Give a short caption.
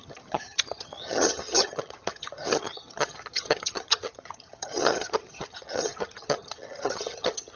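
Close-miked slurping of spicy noodle-soup broth sipped from the rim of a bowl: a few longer slurps among many small, wet mouth clicks.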